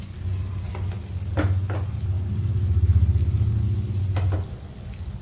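Chicken pepper fry sizzling lightly in a nonstick frying pan as a wooden spatula stirs it, with a few sharp taps of the spatula against the pan over a low steady hum. The sound cuts off abruptly near the end.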